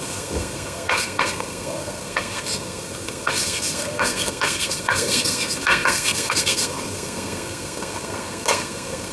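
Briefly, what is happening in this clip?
Chalk writing on a chalkboard: sharp taps and short scratching strokes at irregular intervals.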